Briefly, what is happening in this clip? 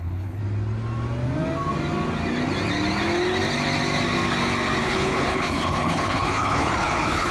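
A modified 1999 Ford Lightning pickup, with its supercharged 5.4-litre V8, and a modified 1991 Fox-body Mustang accelerating hard side by side in a drag race. The engine pitch climbs and grows louder.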